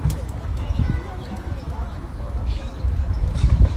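Outdoor ambience: a low rumble of wind on the phone's microphone, with faint distant voices and a few heavier buffets near the end.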